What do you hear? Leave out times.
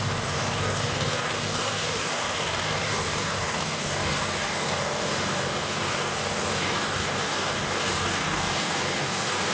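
Kirovets articulated tractor's turbocharged diesel engine pulling a sled at full throttle.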